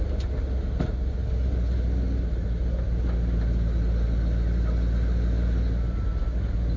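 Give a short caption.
1970 Chevy C50 dump truck engine running, heard from inside the cab.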